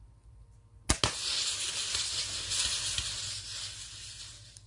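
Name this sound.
aerosol can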